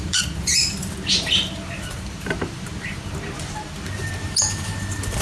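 Rosy-faced lovebirds giving short, sharp, high chirps: several in the first two seconds, then one more near the end. A faint low hum comes in about four seconds in.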